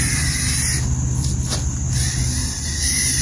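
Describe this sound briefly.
Krylon aerosol spray-paint can hissing as it sprays, fired through a trigger spray-grip handle in bursts.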